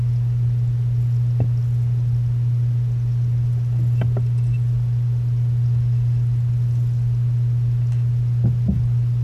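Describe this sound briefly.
Steady low electrical hum heard underwater in a turtle's stock tank.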